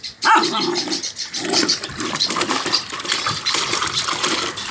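A puppy barks once about half a second in, then water sloshes and splashes in a plastic tub as the puppy moves about in it.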